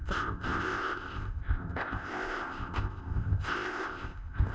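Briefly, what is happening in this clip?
Truck engine with straight vertical exhaust stacks revving hard and repeatedly, over a steady hiss of wind and rushing air.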